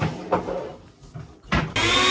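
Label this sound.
citrus juicer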